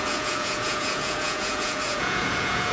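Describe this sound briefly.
A 20 W fiber laser engraver at work: a steady fan hiss with the thin whining and buzzing tones of the scanning head. It opens with a run of short tones stepping down in pitch, and the tones shift abruptly a few times.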